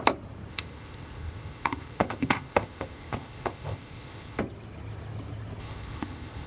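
Wood screws being turned by hand with a screwdriver into a wooden nest box lid: irregular clicks and short creaks as the screw and blade work in the wood.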